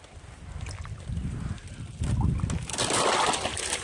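Water sloshing around wader-clad legs as a person wades in a shallow pond, with a louder splash about three seconds in.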